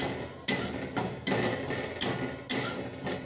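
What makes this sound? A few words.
spatula and wok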